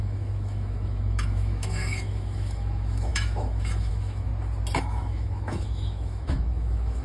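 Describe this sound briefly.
Steady low rumble with scattered sharp clicks and knocks, some of them likely a metal spatula on an iron griddle.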